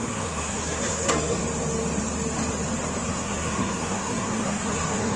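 Tata Hitachi 210 Super crawler excavator's diesel engine running steadily while it digs landslide rubble, with a single sharp knock about a second in.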